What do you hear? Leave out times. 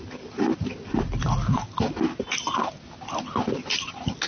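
Biting and chewing of water-soaked terracotta clay pot pieces: irregular crunches and sharp cracks.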